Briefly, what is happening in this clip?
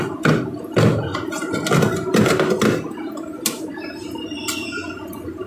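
Ice and frost cracking and clicking as it is broken and pried off a freezer's ribbed plate by hand.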